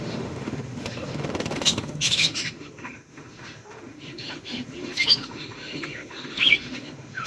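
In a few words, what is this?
budgerigar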